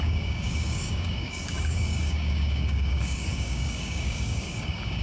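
Aerosol spray-paint can spraying in three hissing bursts, the last one longest, as black letters are sprayed on; steady insect chirring underneath, and a few sharp clicks near the end.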